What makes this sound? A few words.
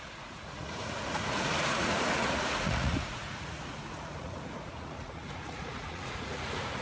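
waves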